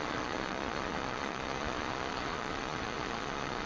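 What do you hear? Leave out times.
Engine of a parked truck running steadily at idle.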